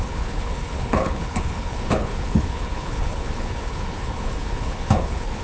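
A handful of light, irregular clicks and taps from work on a resin printer vat's metal FEP frame and tensioned film as it is gone around and tightened.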